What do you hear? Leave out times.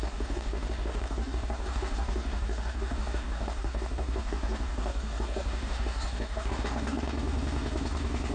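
The Flying Millyard's 5000cc V-twin, built from Pratt & Whitney Wasp radial cylinders, running at low revs under way, heard from on the bike as a steady fast beat of firing pulses with a deep throb beneath.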